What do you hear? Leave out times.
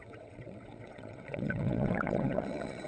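Scuba diver breathing through a regulator underwater.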